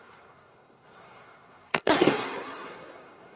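AR-15 rifle gunfire: about one and a half seconds in, two sharp reports a fraction of a second apart, followed by a ringing decay lasting about a second.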